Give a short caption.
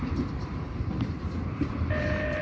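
Freight train cars, tank cars and boxcars, rolling past below with a steady low rumble of wheels on rail.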